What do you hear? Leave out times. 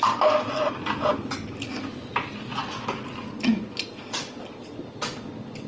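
A lidded fountain-drink cup of lemonade being picked up and handled.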